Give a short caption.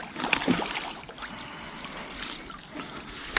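Water splashing and sloshing at the bank in irregular bursts as a hooked pike is played in close toward a landing net.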